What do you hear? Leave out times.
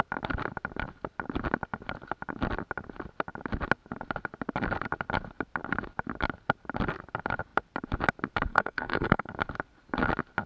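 Choppy rumbling and crackling noise on a carried camera's microphone while walking, coming in quick irregular bursts, with a faint steady whine underneath.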